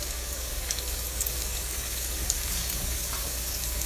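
Sliced garlic and crushed red pepper flakes sizzling steadily in olive oil in a nonstick frying pan, with a few faint crackles.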